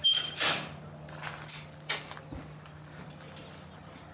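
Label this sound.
truck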